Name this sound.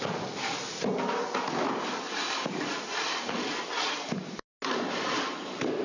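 ladle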